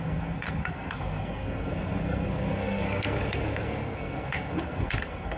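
Snap-on plastic back cover of a Gionee F103 Pro smartphone being prised off by hand: a string of sharp clicks spread over several seconds as its retaining clips come loose, over a steady low hum.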